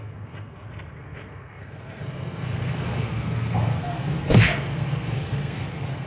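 Workshop background with a low steady hum, a few faint ticks in the first second or so, and one sharp, loud click about four and a half seconds in, from hand-tool work on the Ford Fiesta's engine.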